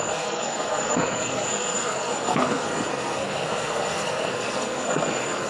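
Distant diesel freight train approaching: a steady low rumble of its locomotives, with four short sharp knocks.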